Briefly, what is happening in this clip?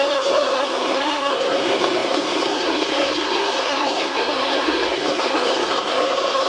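Peterson WPF swing-blade circular sawmill cutting a log under engine power: a steady engine drone under the hiss and rasp of the blade ripping through the wood.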